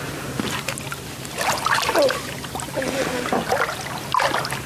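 Shallow lake water splashing and sloshing in irregular bursts, the sharpest splash about four and a half seconds in, with faint voices in between.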